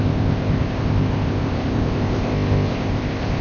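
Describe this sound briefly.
Steady, unbroken roar of hurricane wind and heavy rain.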